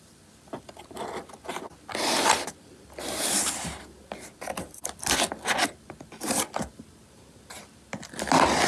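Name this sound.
packing tape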